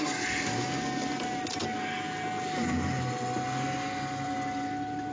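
A steady whine over a low hum inside a car, with two sharp clicks about one and a half seconds in.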